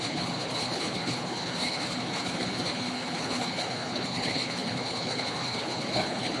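O scale two-rail model train, a Santa Fe fast mail behind Samhongsa PA diesel locomotive models, running steadily along the track: a continuous rolling noise of wheels on rail with a steady high whine.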